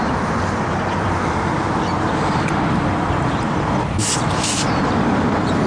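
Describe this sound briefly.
Steady background rumble of outdoor city traffic.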